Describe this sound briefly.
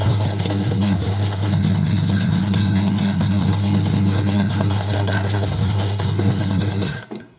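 Singer 216 zigzag sewing machine's electric motor running as it sews a 4 mm-wide zigzag stitch, with a steady low hum. It runs in two goes.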